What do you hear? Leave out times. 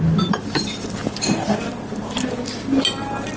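Knife and fork clinking faintly against a plate while cutting into a mille-feuille, a few separate sharp clicks.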